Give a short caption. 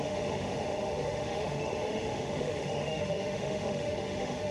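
Queensland Rail EMU electric train heard from inside the car: steady running noise of wheels on the rails with the whine of its ASEA traction equipment falling slowly in pitch, as the train slows for its next stop.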